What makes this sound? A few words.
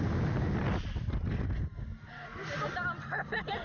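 wind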